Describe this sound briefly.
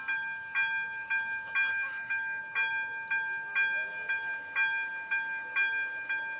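Level-crossing warning bell switching on.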